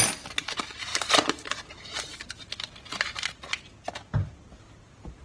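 Tea-bag sachet crinkling as it is handled and torn open, loudest in the first second and a half, with a soft thump about four seconds in.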